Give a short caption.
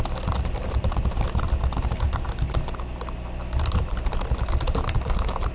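Steady fast typing on the well-worn keyboard of a 2007 MacBook Pro laptop: a dense run of light key clicks with a few short lulls and an occasional louder keystroke.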